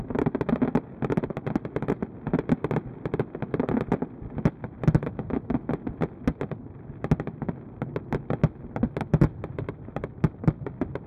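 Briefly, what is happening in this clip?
Aerial fireworks display.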